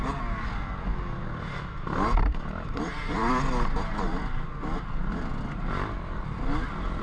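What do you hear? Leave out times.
Dirt bike engine revving up and down over and over as the bike is ridden along a rough trail, heard from a camera on the bike.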